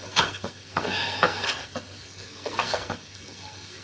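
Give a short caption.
Kitchen knife chopping fresh parsley on a wooden cutting board: irregular knocks of the blade on the board, some single, some in quick clusters, with short pauses between. The knife is blunt and not cutting well.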